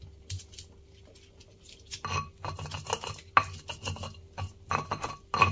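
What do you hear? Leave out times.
Stone pestle (ulekan) pounding and grinding fresh chillies, shallots, garlic and candlenuts against a stone mortar (cobek). A few light taps come first.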